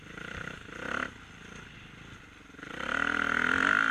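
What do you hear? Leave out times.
Dirt bike engine heard from the rider's helmet, revving up in about five loud throttle bursts and dropping back to lower revs between them as it rides a sandy trail.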